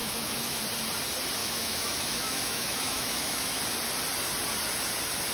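Waterfall rushing steadily: a dense, even roar of falling water.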